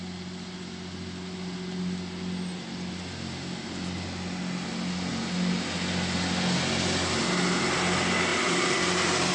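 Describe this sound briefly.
Class 158 diesel multiple unit passing through.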